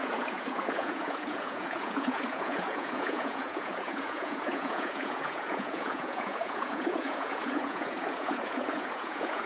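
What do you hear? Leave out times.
River water rushing steadily, with a few brief sharper peaks on top.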